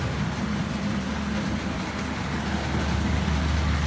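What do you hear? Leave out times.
OO-scale model train running on the layout's track: a steady hum and rumble of the locomotive's motor and the wheels on the rails.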